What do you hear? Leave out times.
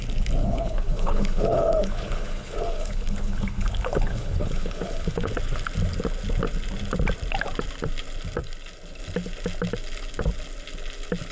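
Underwater sound picked up by a camera mounted on a speargun: a steady low water rush with irregular sharp clicks and knocks as the gun, line and speared fish are handled.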